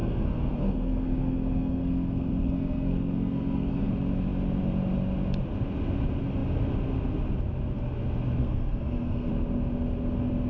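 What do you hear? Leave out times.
Alfa Romeo 166's 3.2 V6 heard from inside the cabin, accelerating hard.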